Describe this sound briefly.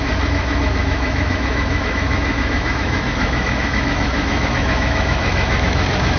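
Massey Ferguson 1215 tractor's turbocharged diesel engine idling steadily, with a thin steady high whine over the engine note.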